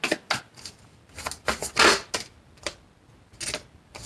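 A deck of tarot cards being shuffled by hand: an irregular run of short card flicks and slaps, the loudest about halfway through.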